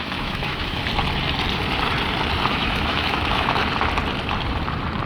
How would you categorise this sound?
Sound effects > Vehicles